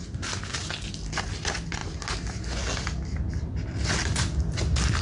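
Paper rustling and crinkling in short, irregular bursts as a printed sheet is handled and marked with a pen, with one sharper click a little before the middle.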